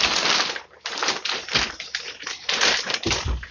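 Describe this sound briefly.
Thumps and rustling from a child climbing down from and jumping off a wooden bunk bed, with several heavy thuds through the stretch.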